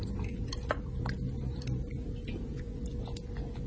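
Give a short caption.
Close-up eating sounds: chewing, wet lip smacks and slurps of braised fish and broth, with scattered sharp clicks from chopsticks on the bowl, over a steady low hum.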